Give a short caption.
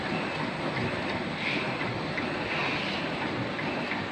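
Sticker die-cutting machine running with a steady mechanical clatter and a faint repeating beat.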